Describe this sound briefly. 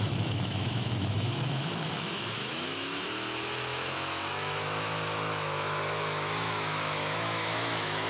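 Four NoHemi pulling tractor's alcohol-fuelled, supercharged V8 Hemi engines under full power on a pull. After a heavy low rumble.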